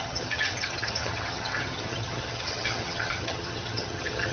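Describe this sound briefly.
Aquarium water trickling and dripping at the surface with many small irregular splashes, over a steady low hum from the tank's filter running.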